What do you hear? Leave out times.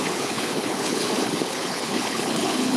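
Wind buffeting the microphone over a steady low rumble.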